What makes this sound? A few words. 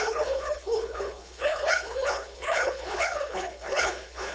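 dog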